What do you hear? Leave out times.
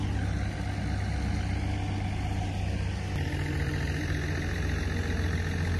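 Diesel engine of a D60 crawler bulldozer running steadily.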